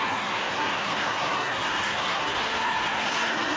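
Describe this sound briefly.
Caterpillar 12M motor grader's diesel engine running steadily under load as its blade pushes and spreads soil.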